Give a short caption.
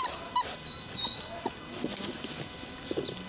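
Rottweiler puppy whimpering.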